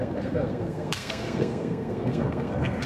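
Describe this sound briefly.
Kendo bout.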